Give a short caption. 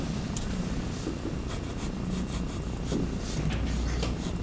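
Graphite lead in a metal-tipped lead holder scratching across drawing paper in short, irregular sketching strokes, over a steady low hum.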